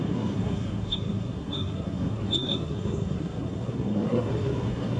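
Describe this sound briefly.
A scooter engine running along with the surrounding road traffic, a steady rumble.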